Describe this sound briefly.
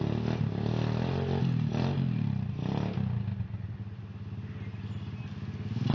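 Pitster Pro pit bike's small single-cylinder four-stroke engine, built up with a big bore, race head and race cams, revving up and down over and over as it is ridden. It drops back toward idle a few times between bursts of throttle.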